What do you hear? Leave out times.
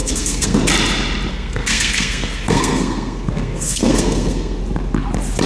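Tennis rally on an indoor hard court.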